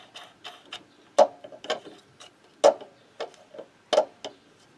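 About a dozen light metallic clicks and taps at uneven spacing from hands working at the magneto flywheel of a Motobécane AV89 moped's two-stroke engine, with three louder knocks about a second and a half apart.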